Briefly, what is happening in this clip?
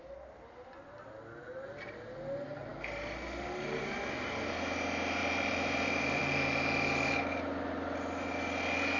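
A modified quarter-inch square scraper boring a recess into the face of a wooden knob spinning on a wood lathe.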